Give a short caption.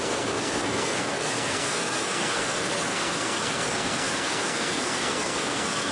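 Large four-colour offset printing press running: a loud, steady, even mechanical noise.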